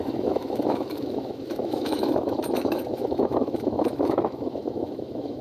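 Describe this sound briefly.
Ride noise from a vehicle driving over a rough brick-paved road: a steady rushing rumble with constant small rattles and clinks from the vehicle jolting over the bricks.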